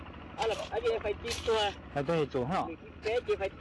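A person talking in Hmong, over a steady low rumble.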